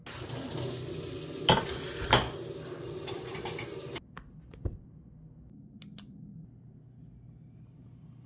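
Kitchen tap running while ceramic dishes are rinsed, with two sharp clinks of crockery knocking together. The water is shut off abruptly about three and a half seconds in, followed by a few light clinks of dishes being set down.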